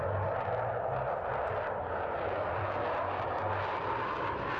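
Jet engine roar of a Thunderbirds F-16 Fighting Falcon flying overhead, steady and loud, rising a little in pitch near the end.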